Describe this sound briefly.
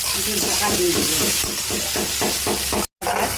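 Sliced potatoes and pointed gourd sizzling in hot oil in a steel kadai, turned and scraped with a flat metal spatula, with scattered sharp clicks of metal on metal.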